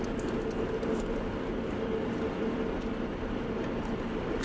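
Steady engine and road noise inside a moving car's cabin, with a constant hum, while the car's transmission is stuck in fourth gear.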